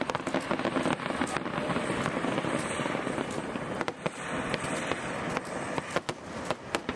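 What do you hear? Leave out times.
Professional fireworks display fired from barges on a river: many aerial shells bursting in a rapid, continuous barrage of booms and sharp cracks.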